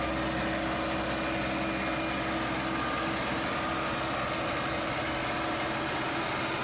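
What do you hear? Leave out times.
Diesel engine of an Iseki crawler tractor running steadily under load as it drives down into a paddy field.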